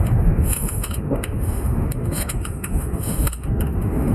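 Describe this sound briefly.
Excess tire plug strips being cut off flush with a motorcycle tire's tread: scattered short clicks and snips with handling noise, over a steady low rumble.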